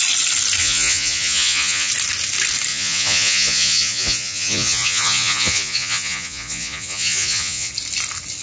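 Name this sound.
tempering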